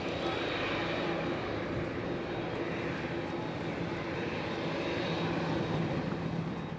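Boeing 787 Dreamliner's Rolls-Royce Trent 1000 turbofans running at low power as the airliner taxis close by: a steady jet rush with a low hum, rising slightly near the end.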